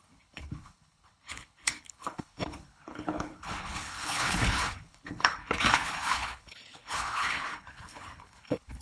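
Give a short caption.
Small carving chisel scraping and paring the background of a wooden relief panel by hand, in many short, uneven strokes with a few longer scrapes.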